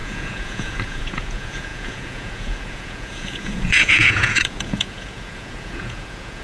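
Brief rustling and scraping right at the microphone about four seconds in, as the rider handles something in his hands, over a faint steady background hum.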